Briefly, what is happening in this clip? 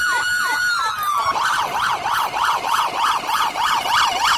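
Police patrol car sirens sounding as the cars pass: long rising-and-falling wails switch to rapid yelps and back.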